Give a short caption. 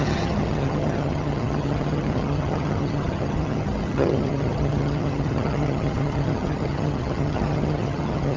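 Steady rushing road and traffic noise of a car driving through city streets, picked up by a camera mounted on the car's roof.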